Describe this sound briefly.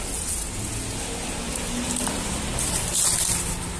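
Footsteps crunching over rubble, litter and dry grass.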